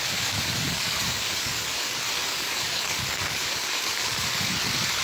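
Heavy rain pouring down on the ground and puddles, a steady dense hiss with an uneven low rumble underneath.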